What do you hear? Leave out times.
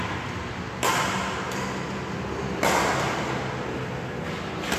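Badminton rally.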